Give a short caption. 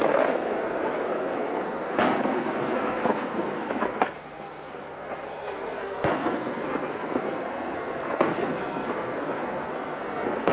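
Aerial firework shells bursting overhead.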